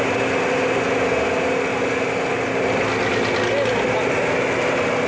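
John Deere 4020 tractor's six-cylinder engine running steadily at a slow parade pace, an even drone with no revving, with faint crowd voices behind it.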